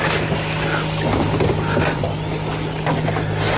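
Scattered light knocks and clatters of gear being handled in an aluminum boat, over a steady low hum.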